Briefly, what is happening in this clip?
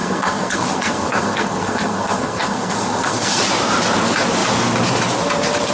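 Hybrid hen pecking grain from a plastic feed dish.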